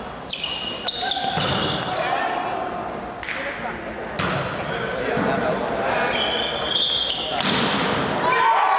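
Volleyball being hit during a rally: about five sharp smacks of hands and arms on the ball, each echoing in the gym hall, with players' voices calling out between them.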